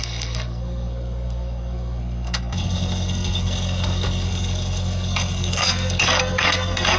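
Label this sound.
welding arc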